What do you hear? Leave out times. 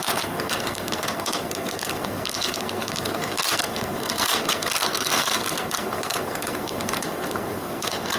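Plastic layers of a V-Cube 5x5x5 puzzle cube clicking and clacking as they are turned by hand, in irregular runs of quick turns with short pauses between.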